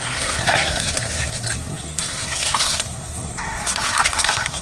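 Water poured from a pot into a basin of cut taro stolons for about two seconds, then, near the end, hands swishing and rubbing the stems in the water with small splashes.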